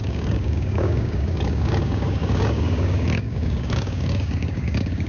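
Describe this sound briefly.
Motorcycle engine running while riding, a steady low drone.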